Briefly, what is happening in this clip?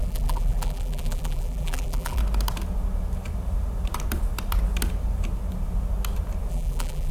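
Typing on a MacBook laptop keyboard: a run of irregular, soft key clicks over a low steady hum.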